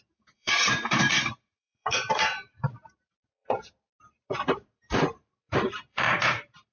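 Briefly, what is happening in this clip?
Kitchen dishes and utensils being handled and dried with a towel: irregular clunks, knocks and clatters.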